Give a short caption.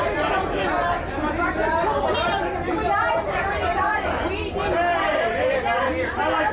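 Several voices talking over one another: a steady, crowded chatter with no single clear speaker.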